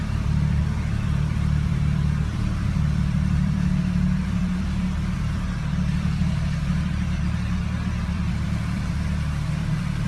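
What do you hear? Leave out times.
A car engine idling steadily, a low drone with an even hiss above it.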